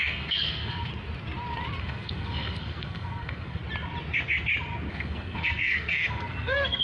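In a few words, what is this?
bird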